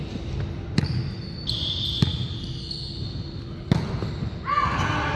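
Volleyball rally: four sharp ball hits a second or so apart, a high squeal in the middle, and voices rising near the end.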